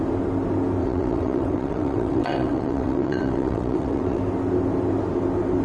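Small steel muffin mold and glass mixing bowl clinking as thick batter is spooned from one into the other with a spatula: one sharp clink about two and a half seconds in and a lighter one about a second later, over a steady low hum.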